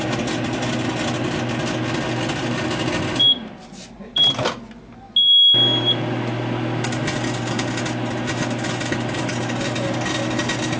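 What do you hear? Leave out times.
Microwave oven running with broken flood-lamp bulbs glowing with plasma inside, its transformer and magnetron giving a steady electrical hum.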